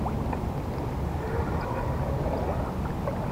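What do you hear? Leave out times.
Water lapping and splashing against the hull of a drifting boat, with a steady low rumble under it and small scattered ticks.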